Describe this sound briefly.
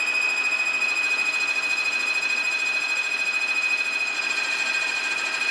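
Metal lathe boring the inside of a steel tube with a carbide-insert boring bar, taking a deep cut of over 0.100 inch.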